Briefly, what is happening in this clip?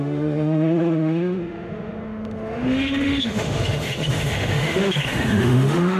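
Rally2 cars' turbocharged 1.6-litre four-cylinder engines at full attack, one after another, revving hard and dropping back through quick gear changes and lifts, with gravel spraying from the tyres.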